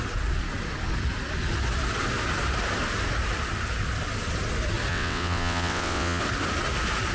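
Small sea waves washing onto a sandy shore as a steady wash of surf, with wind noise on the microphone underneath.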